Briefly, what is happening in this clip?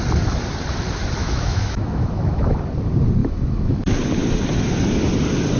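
Rushing water of a small waterfall and whitewater rapids pouring through a rock channel, with wind buffeting the microphone.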